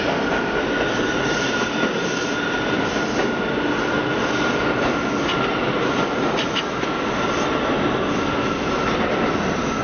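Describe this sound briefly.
A New York City subway train pulls out of an underground station.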